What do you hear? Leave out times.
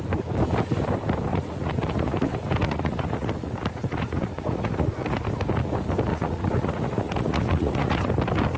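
Wind buffeting the microphone of a camera riding in a moving vehicle, in uneven gusts.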